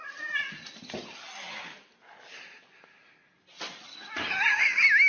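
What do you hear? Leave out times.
Domestic cat yowling at a puppy: drawn-out warning cries that waver up and down in pitch.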